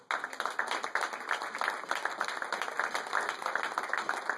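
Audience applauding, breaking out just after the start, with claps from someone close by standing out.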